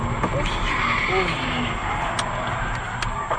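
Car cabin noise recorded by a dashcam while driving: a steady low engine and road rumble, with faint voices and a few light clicks in the second half.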